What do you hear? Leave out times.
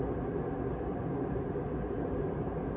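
Steady in-flight cabin drone of an Airbus A321 airliner: jet engine and airflow noise, with an even hum running through it.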